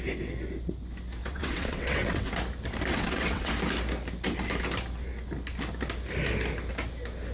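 Paper takeout bag rustling and crinkling in irregular crackles as a cat pushes its head inside and rummages, busiest from about one and a half seconds in.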